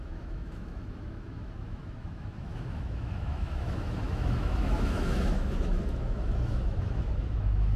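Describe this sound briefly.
City street traffic.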